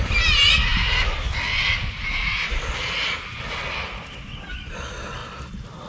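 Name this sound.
bird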